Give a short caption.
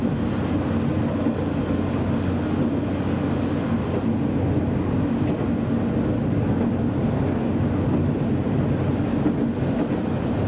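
Sanriku Railway diesel railcar running along the line, heard from inside the car: a steady engine drone with the rumble of wheels on the rails and a few clacks over the track.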